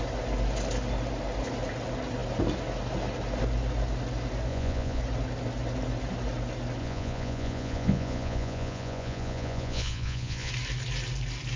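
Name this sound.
frying pan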